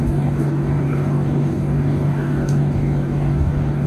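Steady low hum of a running appliance, with faint ticks and one sharp click near the end.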